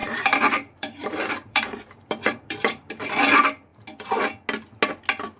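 Metal spoon scraping and stirring thick tomato-onion masala in a metal pressure cooker: a quick run of rasping strokes across the pot's base, with clinks of the spoon against the metal.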